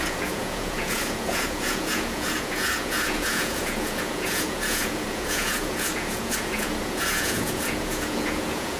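Straight razor scraping through lather and stubble in a quick run of short, faint strokes on the first pass of a wet shave.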